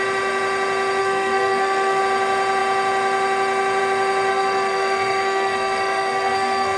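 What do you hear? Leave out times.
K.O. Lee 6 x 18 hydraulic surface grinder running with its hydraulics switched on: the hydraulic pump and spindle motor make a steady, even whine, with no knocks or clunks.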